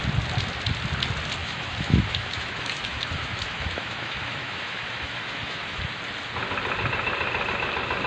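Steady rain falling, with scattered ticks of single drops. Near the end a faint steady engine hum joins in.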